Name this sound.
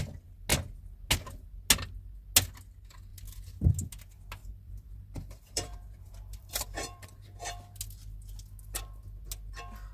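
knocks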